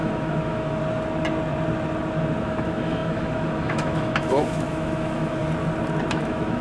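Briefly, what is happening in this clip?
Steady machine hum of commercial kitchen equipment.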